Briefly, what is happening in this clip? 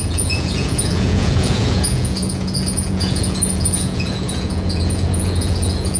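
Scania K310UD double-decker bus under way, heard from the upper deck.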